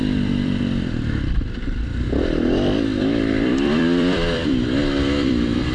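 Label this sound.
dirt bike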